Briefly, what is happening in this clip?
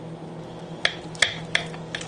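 Metal knife and fork clicking and scraping against a plate while cutting through a rack of BBQ pork ribs.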